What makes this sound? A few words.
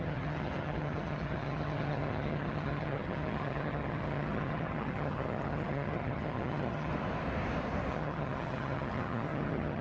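jet engine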